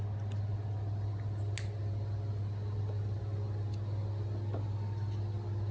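Steady low drone of rooftop air-conditioning units running, with a single sharp click a little under two seconds in.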